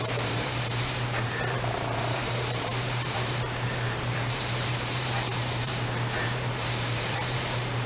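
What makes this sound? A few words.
blowing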